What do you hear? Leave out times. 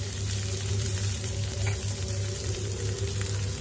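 Green beans stir-frying in oil in a non-stick frying pan: a steady sizzle, with the light scraping and tapping of a wooden spatula turning them.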